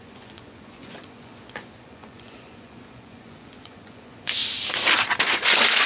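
A few faint clicks, then about four seconds in, loud crinkling and rustling of plastic packaging as sports trading card boxes and packs are handled.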